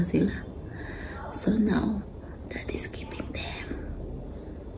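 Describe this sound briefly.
A woman whispering.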